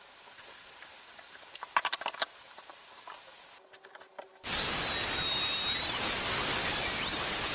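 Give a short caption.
Scattered clicks and knocks of a wooden board being handled and bar clamps being set and tightened.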